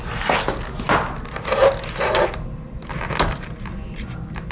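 Plastic blister pack and cardboard backing of a toy package being picked at and pried open by hand: irregular clicks, scratches and crinkles.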